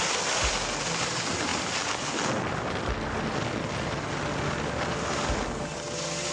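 Wind rushing over the camera microphone as it slides fast down a groomed snow slope, the noise swelling and easing, with a few low bumps.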